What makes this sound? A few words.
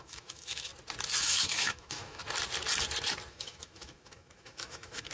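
packaging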